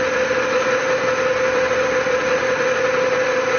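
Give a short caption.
Pullmax reciprocating sheet-metal machine running on long stroke and slow speed, its beading dies stroking rapidly and steadily.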